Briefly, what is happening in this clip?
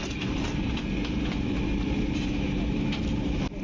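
Steady machine hum over a noisy background, with scattered short clicks and knocks throughout.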